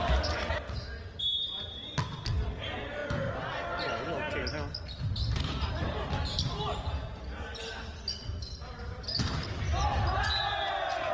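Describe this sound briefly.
Volleyball rally in a gym: players and spectators shouting and cheering, echoing in the hall, with sharp hits of the ball and brief sneaker squeaks on the court floor.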